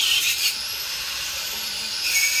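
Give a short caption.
Handheld angle grinder cutting, its whine dipping under load.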